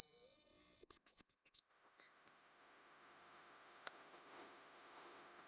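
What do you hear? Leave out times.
Champion hazel grouse decoy whistle sounding the hazel grouse call.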